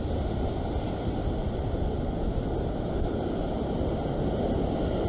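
Rough surf churning and washing around a rock ledge: a steady, unbroken rush of breaking water, with wind on the microphone.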